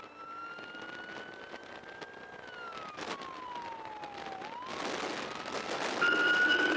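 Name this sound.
siren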